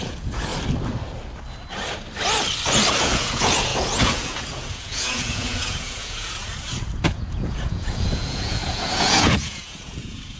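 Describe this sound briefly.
An Arrma Kraton EXB 1/8-scale RC monster truck being driven hard over jumps: its electric drive whines up and down with the throttle, tyres scrabble on dirt, and several sharp knocks from landings.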